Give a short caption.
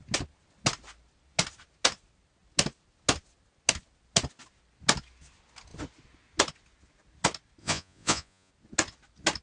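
Hand-held staple gun firing staples one after another to fasten a rubber mat onto a wooden box frame.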